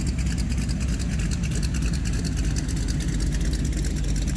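Steady low rumble of car engines moving at low speed.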